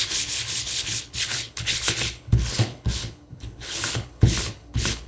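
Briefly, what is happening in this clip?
Hand-sanding a stained thin wooden windmill-tower frame with a sanding sponge: quick back-and-forth scratchy strokes.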